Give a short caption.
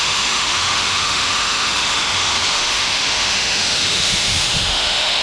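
Electric drill running steadily under load, cutting into the jammed metal lock of a roof-mounted jerry can.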